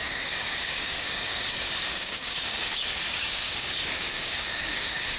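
Steady outdoor garden ambience: a constant hiss of background noise, with a few faint, high, short chirps about two and a half to four seconds in.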